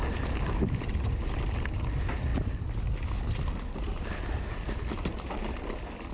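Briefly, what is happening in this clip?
Mountain bike being ridden over a loose dirt trail: a steady rumble of wind on the camera microphone and tyres rolling on the dirt, with scattered clicks and rattles from the bike.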